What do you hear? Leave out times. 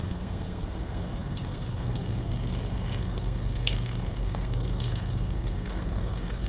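Saline rinse water from a neti pot running out of a nostril and dripping down, heard as scattered small drips over a steady low hum.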